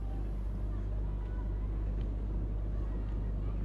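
A steady low motor rumble, without change.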